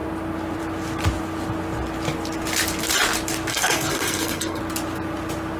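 Plastic trading-card pack wrapper crinkling and tearing as a pack is opened, in two short clusters of rustling about two and a half and three and a half seconds in, over a faint steady hum.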